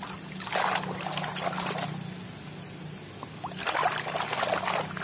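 Hand swishing and scrubbing a plastic toy in a basin of muddy water: splashing and sloshing in two bursts, one about half a second in and one about three and a half seconds in. A steady low hum runs underneath.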